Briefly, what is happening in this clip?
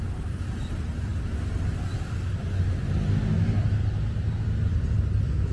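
Steady city road traffic: vehicle engines and tyre noise in a continuous low rumble that swells as vehicles pass.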